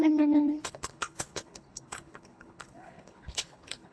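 A small dog licking and smacking at food on a plate: irregular wet clicks, a few a second. It opens with a short falling hummed "mmm" from a person's voice.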